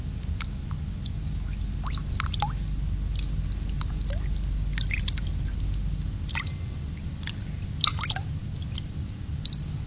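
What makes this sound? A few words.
room tone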